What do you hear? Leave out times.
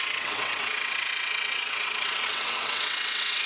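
Bench disc sander running while a steel piece is pressed against its abrasive disc, its pitch shifting as the work is loaded on and eased off.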